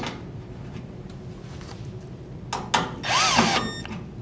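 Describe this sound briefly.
Drill driver driving screws into the dryer's sheet-metal top plates.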